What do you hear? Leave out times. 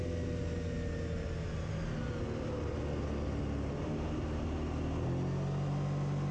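CFMOTO UForce 500 side-by-side's single-cylinder engine running steadily under way on a gravel road, heard from inside the open cab.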